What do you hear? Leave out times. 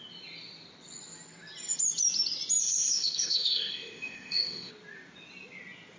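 Small garden songbirds calling and singing: repeated bursts of high chirps, twitters and short trills, some overlapping, separated by brief pauses.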